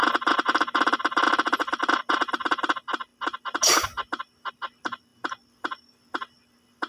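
Ticking from a spinning name-picker wheel app played through a phone speaker. The clicks come fast and then space out more and more as the wheel slows to a stop, with one brief louder noise about three and a half seconds in.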